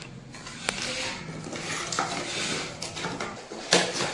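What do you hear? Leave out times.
Cardboard product packaging being handled and unpacked by hand: irregular rustling and scraping of paper and cardboard, broken by several sharp knocks.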